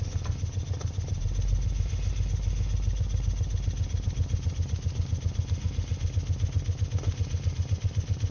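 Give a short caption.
Small model guillotine-frame steam engine running steadily on steam, a fast, even beat of its strokes with a faint hiss over it. It is running quietly and smoothly.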